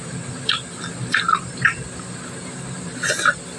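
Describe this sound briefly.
Eating sounds of someone chewing and biting into pork dry fry.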